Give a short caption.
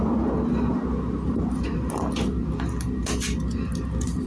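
Scattered light clicks and taps from a small plastic glitter container being handled and shaken over the glued letter, the glitter failing to pour out, over a steady low hum.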